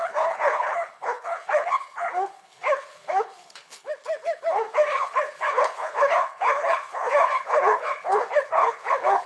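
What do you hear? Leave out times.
Several Catahoula cow dogs barking rapidly and without let-up, their barks overlapping.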